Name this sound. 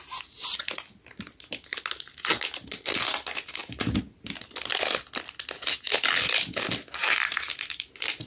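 foil wrapper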